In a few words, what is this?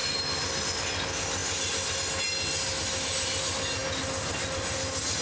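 passenger train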